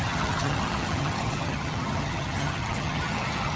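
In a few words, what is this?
car wash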